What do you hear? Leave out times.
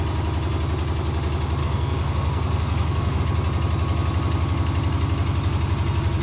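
Morris front-loading washing machine on its spin cycle with an unbalanced load.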